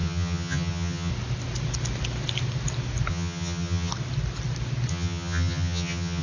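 Small dog chewing a dog treat: faint, irregular crunching and clicking bites.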